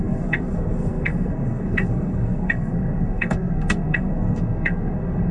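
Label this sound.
turn signal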